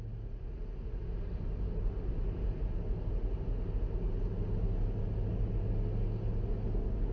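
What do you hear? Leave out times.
Mercedes-Benz SLK 55 AMG's V8 engine pulling away through the gears.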